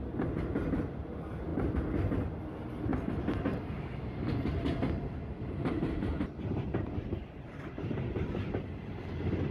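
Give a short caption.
Long freight train of covered hopper wagons rolling past at speed, its steel wheels clicking over rail joints in a regular clickety-clack as wagon after wagon goes by.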